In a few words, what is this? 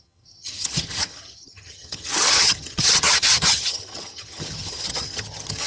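digging tool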